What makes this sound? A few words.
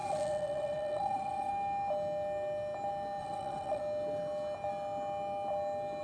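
level crossing alarm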